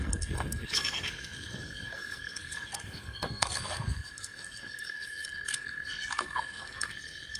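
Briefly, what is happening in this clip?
Canoe paddles dipping and pulling through calm water, with splashes, drips and occasional light knocks of paddle against the hull.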